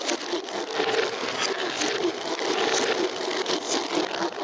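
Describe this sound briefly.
Glass marbles rolling and rattling along a homemade plastic marble-run track, a continuous rumble with frequent small clicks.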